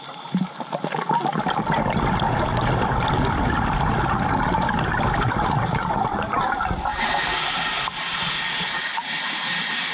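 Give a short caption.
Scuba diver's exhaled bubbles from a regulator rushing and rumbling past the underwater camera housing.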